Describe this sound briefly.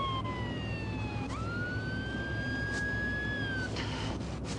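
Police car siren sweeping down in pitch, back up and holding.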